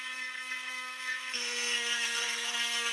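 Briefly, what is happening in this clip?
Electric power tool motor running with a steady whine whose pitch shifts to new levels several times.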